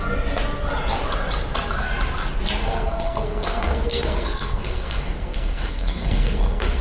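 Close-miked eating: chewing and wet mouth smacks, heard as a scatter of sharp irregular clicks.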